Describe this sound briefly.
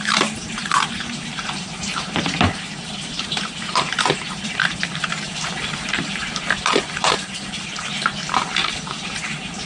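Red fox cub chewing dry food pellets: irregular sharp crunches, often several in quick succession, over a faint steady hiss.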